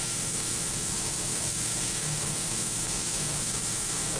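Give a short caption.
Steady hiss and hum of a worn VHS soundtrack.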